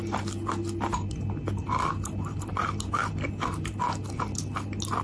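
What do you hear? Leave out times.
Chalk being bitten and chewed close to the microphone: many short dry crunches and crumbling crackles, coming in quick clusters, over a steady low hum.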